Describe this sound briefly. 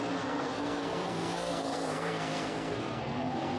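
Dirt-track crate late model race cars' V8 engines running hard around the clay oval. The engine note swells and fades again and again as the cars pass on the near side of the track.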